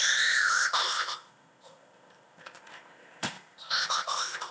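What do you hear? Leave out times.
Toddler laughing in three bursts, with sharp knocks in between.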